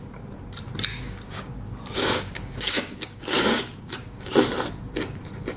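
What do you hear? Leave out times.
A person slurping and chewing wheat noodles and beef close to the microphone.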